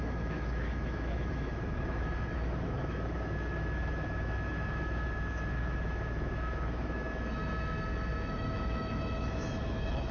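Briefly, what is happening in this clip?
Helicopter cabin noise: the steady, loud rumble of the engine and rotor, with a steady high whine over it.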